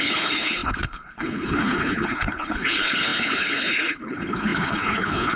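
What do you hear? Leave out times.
Diver breathing through a compressor-fed (hookah) regulator underwater: a hissing inhale through the regulator alternates with the low bubbling rush of the exhale, about five breaths at an even pace.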